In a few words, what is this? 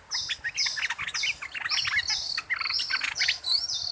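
bulbul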